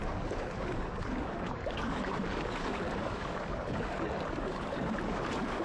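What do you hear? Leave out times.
Small wind-driven waves lapping and splashing against shoreline rocks, an irregular wash of small splashes, with wind rumbling on the microphone.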